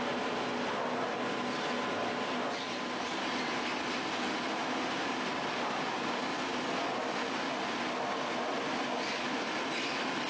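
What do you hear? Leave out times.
Garaventa detachable chairlift machinery running steadily.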